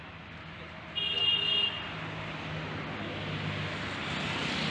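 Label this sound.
traffic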